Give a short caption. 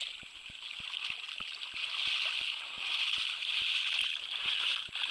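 Flowing river water rushing steadily.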